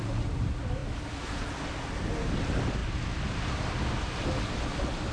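Outboard engine of a fishing boat running at trolling speed, with steady wind buffeting the microphone and the rush of the wake.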